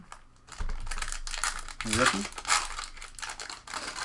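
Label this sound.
card pack wrapper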